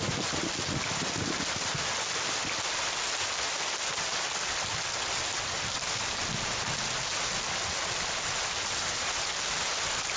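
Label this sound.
thunderstorm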